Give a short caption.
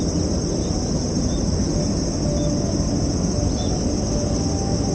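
Steady insect chorus, an unbroken high chirring in two bands, over a low steady rumble.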